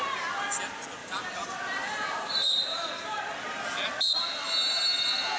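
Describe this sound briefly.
Voices of coaches and spectators calling out in a large gymnasium during a wrestling bout.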